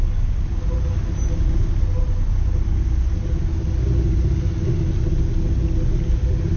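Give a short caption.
Street ambience: a steady low rumble of road traffic with a constant hum, and no sudden events.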